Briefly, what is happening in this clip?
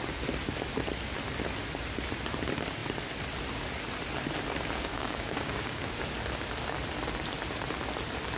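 Steady tropical rain falling on foliage and wet brick paving, a dense patter of drops.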